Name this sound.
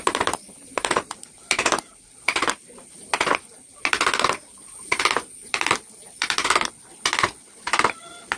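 wood chisel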